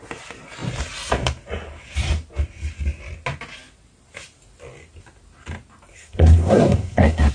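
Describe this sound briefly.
Crinkly paper drawstring dust bag and the photobook box being handled: scattered rustling, crinkling and light taps.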